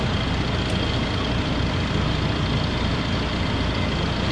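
The catamaran's engines running at a steady low speed while it manoeuvres, a low hum heard from inside the cabin.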